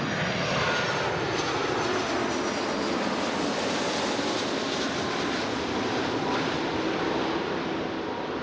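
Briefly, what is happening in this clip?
Jet airliner's two Rolls-Royce Trent 772B turbofans at landing-approach power, growing louder as the Airbus A330-200 flies low overhead.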